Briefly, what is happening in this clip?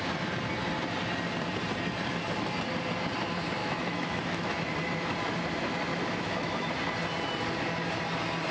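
Double-stack intermodal freight train rolling past: a steady rumble of wheels on rail with several steady ringing tones over it.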